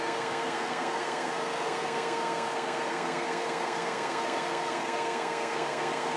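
Steady hiss of background noise with a faint steady hum, like a fan or air conditioner running, unchanging throughout.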